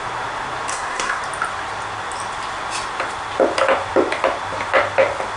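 A stirring stick knocking and scraping against a plastic tub while thick white acrylic paint is poured off into cups. Scattered light clicks, then a quick run of about eight sharper taps from about three and a half seconds in.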